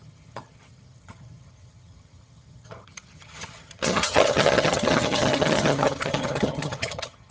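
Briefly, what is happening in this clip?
Water pouring from a pipe onto sweet potatoes in a stainless steel bowl, splashing steadily as they are rubbed clean by hand, with an occasional knock against the bowl.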